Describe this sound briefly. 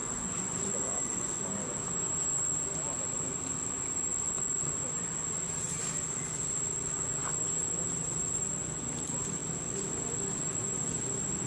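Insects in the surrounding vegetation giving one continuous high-pitched shrill, over a low, steady background hum.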